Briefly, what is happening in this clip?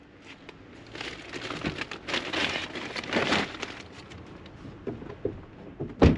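Shopping bags being loaded onto a car's back seat: a few sharp knocks.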